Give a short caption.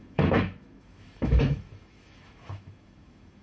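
A folding chair being handled and set down: a string of knocks and scrapes.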